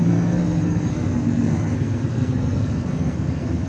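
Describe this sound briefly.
Engines of classic sports racing cars driving slowly past, one after another, with a steady low engine note.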